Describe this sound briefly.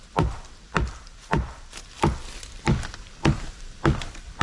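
Hatchet chopping into a fallen gum log.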